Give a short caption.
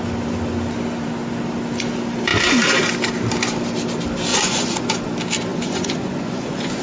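A steady low hum with faint crinkling as stiff banana leaves are folded into cone-shaped dessert wrappers by hand.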